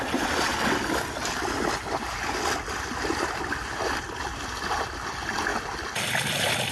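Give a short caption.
A person wading through knee-deep river water, legs sloshing and splashing with each stride in an uneven, continuous churn.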